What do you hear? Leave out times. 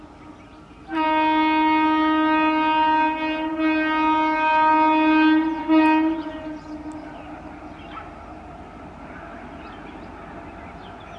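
An approaching Indian Railways train sounds its horn.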